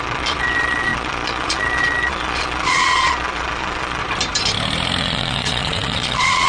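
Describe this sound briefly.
A vehicle engine running steadily.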